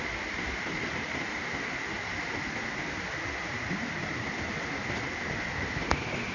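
Mountain stream rushing steadily, with a steady high tone running through the water noise and a single sharp click near the end.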